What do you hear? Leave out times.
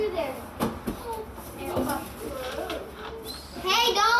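Children squealing and shrieking in rough play.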